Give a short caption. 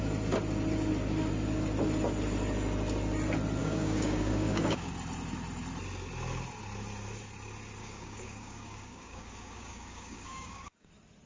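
A JCB 3DX backhoe loader's diesel engine runs under working load as it loads its front bucket, its note stepping up and down a few times.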